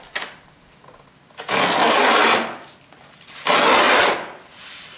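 Corrugated cardboard box being ripped open by hand: two long tearing rips, about two seconds in and again about four seconds in, with a few small clicks before them.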